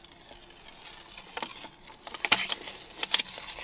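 Handling noise from a self-adhesive magnetic rail being readied to stick on: light rustles and scattered ticks. They start about one and a half seconds in and get busier toward the end.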